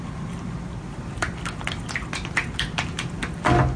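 Stiff pink putty-type slime being stretched and pressed by hand on a glass tabletop while being worked to try to form a bubble, giving a run of small crackling clicks, then one louder squelch about three and a half seconds in.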